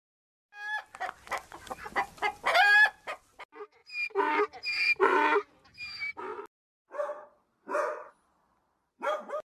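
Hen calls: a quick run of short rising clucks, then longer, harsher cackling calls about every half second, with a last pair near the end.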